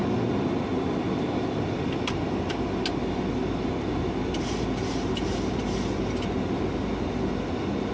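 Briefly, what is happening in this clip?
Boeing 737 flight-deck noise in flight.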